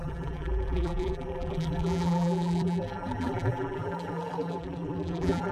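Ferrari F40's 2.9-litre twin-turbo V8 through a Tubi exhaust, accelerating away with its pitch climbing steadily, then dipping and climbing again near the end. Heard inside a road tunnel.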